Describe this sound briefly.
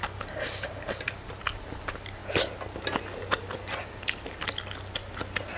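Close-miked mouth sounds of a person eating rice and goat curry by hand: chewing with frequent wet lip smacks and clicks. A steady low hum runs underneath.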